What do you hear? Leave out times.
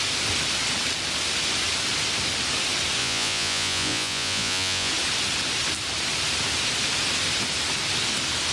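Steady light rain, an even hiss strongest in the upper range.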